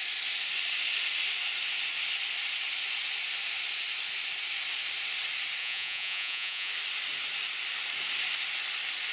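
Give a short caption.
Angle grinder with an abrasive disc grinding a steel air-conditioning compressor clutch pulley.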